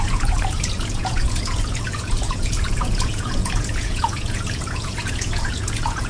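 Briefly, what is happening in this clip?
Water dripping from a leaking tap into a sink: many small drips and splashes over a low, steady rumble.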